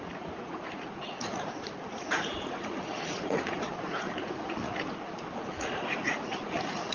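Close-up eating sounds of a person eating rice by hand: chewing and wet mouth sounds, soft squishing of rice worked between the fingers, and small ticks, with one sharp click just before three and a half seconds in.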